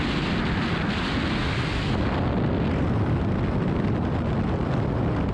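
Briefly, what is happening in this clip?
Motorcycle riding at highway speed, heard from a bike-mounted camera: a loud steady rush of wind and road noise with the engine running underneath.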